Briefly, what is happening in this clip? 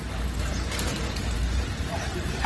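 Water running steadily from a tap, with three short sharp clicks spread through it.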